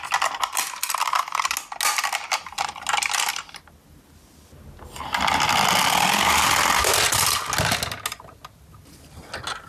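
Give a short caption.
Small plastic toy garbage trucks handled in a cardboard box: stretches of rapid clicking and rattling from their plastic parts and wheels, broken by short pauses.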